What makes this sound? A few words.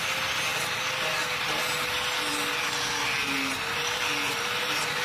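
angle grinder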